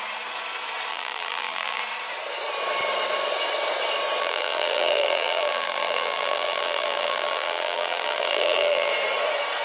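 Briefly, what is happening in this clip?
Motorized 1:4-scale Porsche flat-six model engine kit running. Its small electric motor drives the plastic crankshaft, pistons, valves and belt, making a steady rasping whir with a faint wavering whine.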